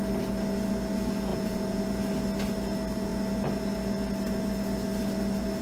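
Steady low electrical hum, with a faint tap about three and a half seconds in and a few soft handling sounds near the end.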